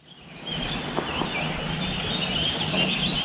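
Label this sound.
birds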